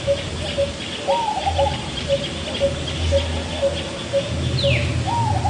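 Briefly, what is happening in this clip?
Outdoor bird calls.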